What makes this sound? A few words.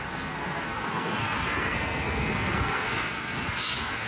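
road traffic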